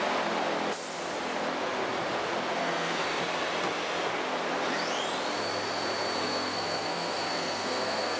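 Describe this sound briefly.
1997 Haas VF-4 vertical machining center running: a steady loud machine noise that starts suddenly.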